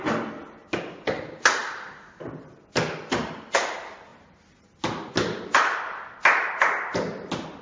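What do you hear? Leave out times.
Body percussion by a group of performers: hand claps and hands slapping a wall, sharp strikes in a steady rhythm, each echoing briefly in the room.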